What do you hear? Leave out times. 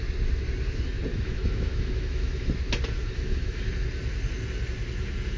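A steady low mechanical rumble with a constant faint hum, like an engine running, broken by a few faint clicks.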